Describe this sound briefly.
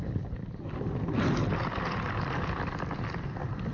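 Water jets spraying and splashing across dishes and racks inside a running dishwasher, over the machine's steady low drone.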